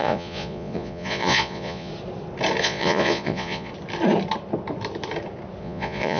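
Homemade vise-mounted steel rock crusher cracking small ironstone 'hot rocks' into smaller pieces: about five sharp metallic clicks and knocks at irregular intervals, some followed by a short falling squeal.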